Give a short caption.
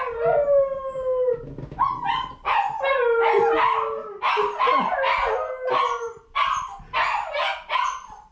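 Husky puppy howling and whining in a rapid string of high-pitched cries, several of them long and falling in pitch. The puppy is upset at being put in for a bath.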